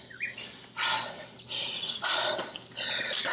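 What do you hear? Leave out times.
Small birds chirping over and over in quick, short calls.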